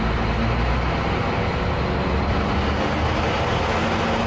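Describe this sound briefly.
Engine drone and road noise heard from inside a moving bus, steady throughout.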